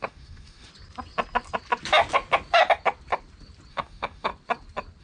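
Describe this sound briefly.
A backyard flock of hens and a rooster calling.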